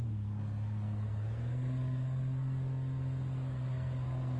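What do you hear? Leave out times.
250-horsepower outboard motor driving the boat at speed, with water rushing past the hull.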